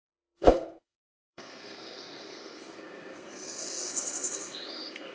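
A single sharp click under half a second in. Then a faint steady outdoor background in which a warbler sings one short, high, buzzy trilled phrase that ends on a lower buzz, about midway.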